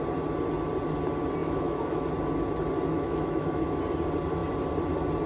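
Steady mechanical whir with a faint, constant high whine from a kitchen appliance running while the soup cooks.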